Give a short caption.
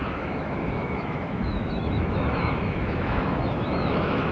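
Twin turbofan engines of an Alitalia Embraer regional jet on final approach with its landing gear down.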